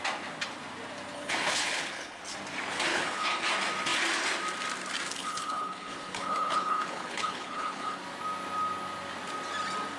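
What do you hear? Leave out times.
Hydraulic excavator demolishing a storefront awning: its engine runs while wood and metal break and debris crashes down in several loud bursts.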